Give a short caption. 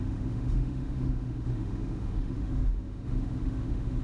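Ferrari 488 GTB's twin-turbo V8 running steadily at low speed, a low hum heard from inside the cabin as the car rolls slowly.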